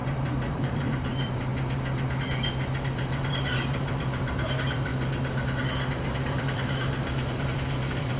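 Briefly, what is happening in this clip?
Steady, loud machinery hum at a grain elevator's dump pit as a hopper-bottom grain trailer is unloaded.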